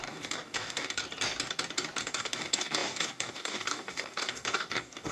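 Dense, irregular crackling static from an Icom IC-2N 2-metre transceiver converted into a base rig, switched over to receive, thinning out near the end.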